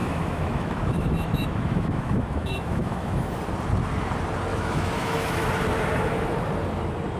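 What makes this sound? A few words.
jet airliner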